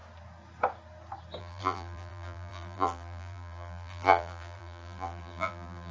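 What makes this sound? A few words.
hand tools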